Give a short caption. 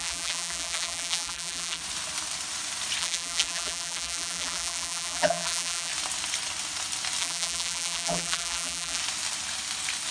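Green beans, broccoli and Brussels sprouts sizzling in hot oil in a frying pan, a steady hiss with a few short knocks now and then.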